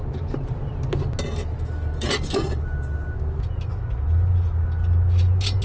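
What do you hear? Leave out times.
Light metallic clicks and taps of a steel mounting plate and its bolts being handled and fitted by hand onto a diesel heater's casing.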